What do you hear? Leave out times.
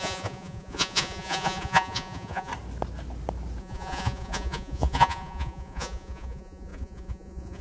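Gloved hands handling a CCTV cable connector and a plastic waterproof junction box.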